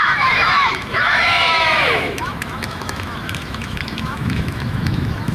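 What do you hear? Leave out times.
A boys' football team shouting a chant together in a huddle: three loud calls in unison in high children's voices.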